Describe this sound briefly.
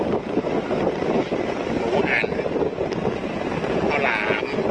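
Steady road and wind noise inside the cabin of a moving car, heard as a loud, even rumble.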